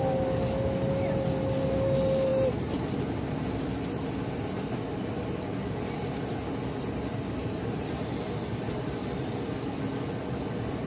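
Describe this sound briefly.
Steady cabin noise of a jet airliner climbing just after takeoff: the low rumble of the engines and rushing air heard from inside the cabin over the wing.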